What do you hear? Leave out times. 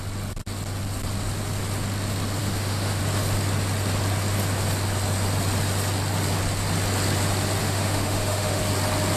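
International Farmall 656 tractor engine running steadily under load, a deep, even drone, mixed with the mechanical noise of the New Idea 324 corn picker it drives as it works through the corn.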